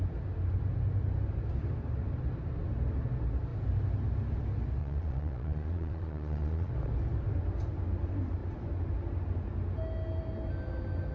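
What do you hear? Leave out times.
Cabin noise of a Mercedes-Benz O530 Citaro single-deck bus on the move: a steady low drone of its diesel engine and tyres on the road.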